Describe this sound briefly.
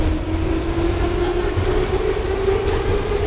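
Budapest Metro line 3 Soviet-built Metrovagonmash 81-717 metro car running through the tunnel, heard from inside the car: a steady low rumble with wheel and rail noise.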